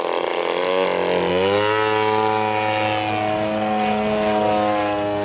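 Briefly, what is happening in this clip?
Large-scale RC aerobatic plane's 85cc gas engine and propeller in flight.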